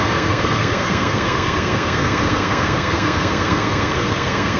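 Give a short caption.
Hotpoint tumble dryer running, its drum turning a dog's bed, with a steady motor and fan hum and a thin steady whine over it.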